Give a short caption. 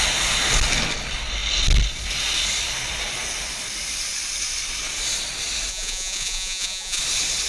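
Rushing wind buffeting the microphone of a body-mounted camera, with the hiss and splash of water spray off a wakeboard skimming the lake.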